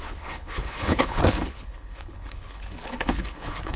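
Packaging being handled during unpacking: irregular rustling and crackling with a few light knocks, loudest about one and a half seconds in, over a low steady hum.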